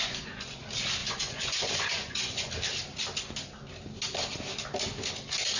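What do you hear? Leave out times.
Two dogs, a black dachshund and a shaggy tan dog, play-fighting on a hard floor.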